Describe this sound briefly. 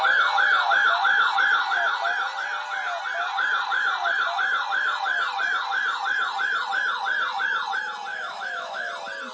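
NOAA weather radio alert sirens going off for a weather radio EAS test.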